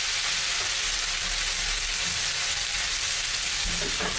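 Chopped onion and turmeric masala with a little water sizzling steadily in hot oil in an iron kadhai, with a couple of faint knocks near the end.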